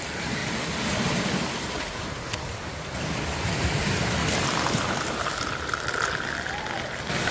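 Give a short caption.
Sea waves washing on the shore, swelling and easing, with wind buffeting the microphone.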